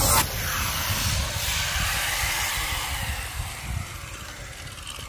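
Hand-held electric power tool working on a wooden frame. A loud, harsh grinding for the first half second stops abruptly, and the tool whirs on more quietly, its pitch slowly shifting as it fades.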